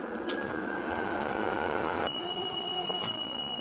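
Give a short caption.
Tram running on street track, heard from the driver's cab: the traction motor's whine slowly rises and falls, with clicks and rattles over the rails.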